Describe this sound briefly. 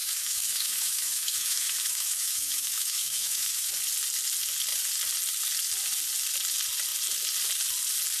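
Meat-stuffed green peppers sizzling in hot oil in a frying pan, a steady hiss with a few light clicks of a utensil in the pan.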